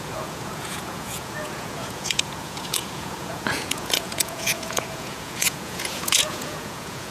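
Foil lid being peeled off a small plastic portion cup of honey and the thin cup being handled: scattered sharp crinkles and clicks of foil and plastic, four of them louder snaps.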